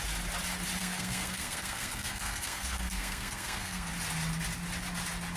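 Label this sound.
chainsaw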